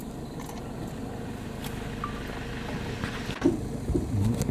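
Tour vehicle's engine idling with a steady low rumble, with a couple of sharp knocks near the end.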